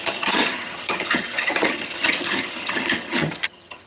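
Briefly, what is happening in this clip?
A hand drill boring into pine, the bit crackling as it cuts and lifts chips.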